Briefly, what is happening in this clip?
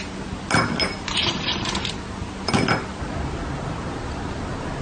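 Hard, over-dried sweet potato strips dropped by hand into a small glass bowl, clinking sharply against the glass.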